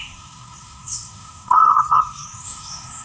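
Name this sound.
zebra dove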